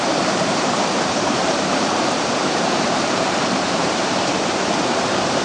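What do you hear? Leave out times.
The Vydra river rushing over rocks: a steady, unbroken rush of fast-flowing water.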